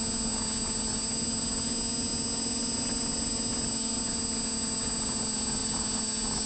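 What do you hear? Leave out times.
Quadcopter's electric motors and propellers running steadily in flight, a constant hum with a high whine over a rush of air, heard from the onboard camera.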